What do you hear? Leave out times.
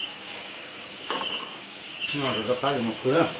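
Steady, high-pitched chorus of night insects, likely crickets, chirring without a break.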